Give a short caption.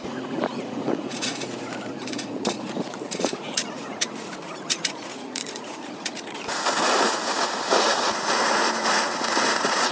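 Scattered light clinks and rattles of a stainless steel mesh grill brazier's panels and parts being handled and fitted together.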